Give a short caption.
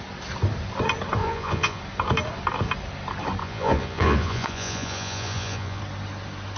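Light metal clicks and knocks from handling a saw's cast parts.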